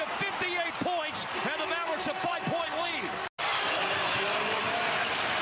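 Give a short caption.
Basketball arena crowd noise during live play, with a ball being dribbled on the hardwood court.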